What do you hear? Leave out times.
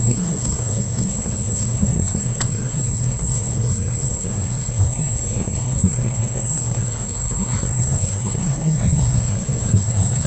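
Outdoor ambience: a steady high-pitched insect whine over a constant low rumble like distant traffic, with a few faint clicks.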